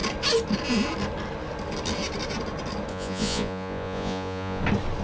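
Ice fishing reel being cranked in several short bursts, each with a thin mechanical whine, as a hooked fish that is putting up a fight is reeled in. There is a single knock about four and a half seconds in.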